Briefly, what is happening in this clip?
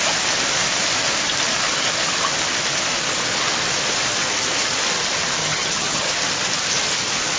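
Chopped tomatoes and peppers sizzling on a hot iron sadj griddle, a steady hiss with a few light spatula scrapes.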